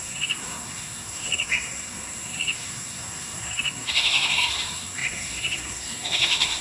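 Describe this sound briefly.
Goats bleating faintly, about five separate bleats spread out.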